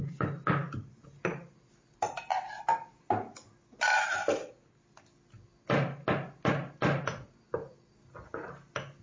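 Stone pestle pounding in a small stone mortar, crushing tomatoes and spices for a tomato pickle: runs of sharp knocks about three a second, broken by short pauses.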